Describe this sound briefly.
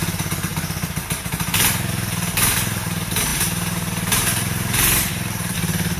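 Honda 160cc single-cylinder four-stroke engine on a homemade stand-up scooter, running just after starting with a fast, even chugging beat.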